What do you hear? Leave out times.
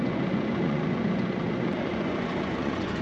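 Tractor diesel engine idling steadily close by, with a few sharp metallic clicks from the front three-point linkage and its pins being handled.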